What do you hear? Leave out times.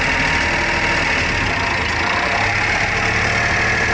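1997 Honda Acty mini truck's small three-cylinder engine idling steadily.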